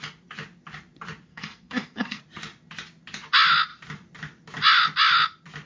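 Domestic cat meowing: one short call about three and a half seconds in, then two in quick succession, over a faint, quick, regular ticking.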